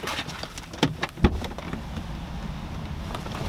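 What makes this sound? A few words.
power window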